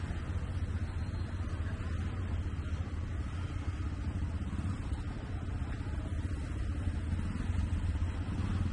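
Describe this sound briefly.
Street traffic heard from within it while moving: motorcycle and auto-rickshaw engines running close by, a steady low rumble.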